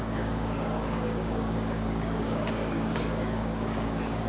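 A steady low mechanical hum fills the gym, with a few sharp slaps of strikes landing on pads and mitts about two to three seconds in, and voices murmuring underneath.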